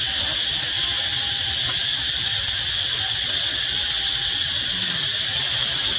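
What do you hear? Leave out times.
Steady high-pitched insect chorus droning without a break.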